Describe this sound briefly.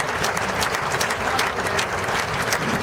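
Crowd applauding steadily, many hands clapping without a break.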